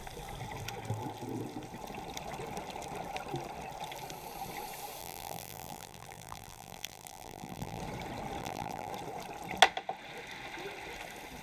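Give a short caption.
Underwater, a scuba diver breathes through a regulator, heard through the camera housing.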